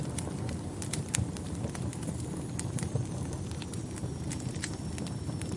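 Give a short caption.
Wood fire crackling in a fireplace.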